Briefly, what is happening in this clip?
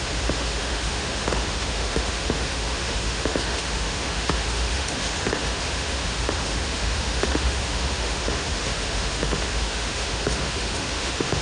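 Heavy rain falling steadily, a dense even hiss with frequent close drops ticking on a hard surface at irregular intervals, over a steady low rumble.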